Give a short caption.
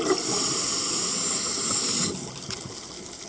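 Scuba diver breathing underwater through a regulator.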